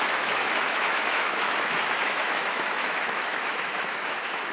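Audience applauding, a steady dense clapping that dies down near the end.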